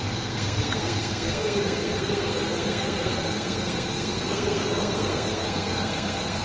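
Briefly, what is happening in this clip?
Electric drum coffee roaster running as green beans are loaded: steady fan noise over a strong low hum.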